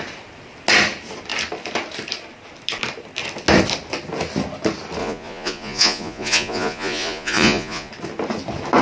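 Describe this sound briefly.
Vacuum cleaner parts and packaging being handled while unboxing: irregular cardboard and plastic rustling with scattered sharp knocks and clatters.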